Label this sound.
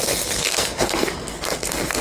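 plastic wrap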